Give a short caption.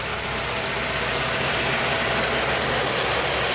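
Alfa Romeo 147's 2.0-litre 16-valve Twin Spark four-cylinder engine idling steadily. It is heard first from inside the car.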